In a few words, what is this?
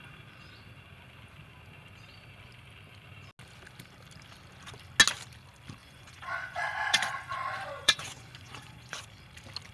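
rooster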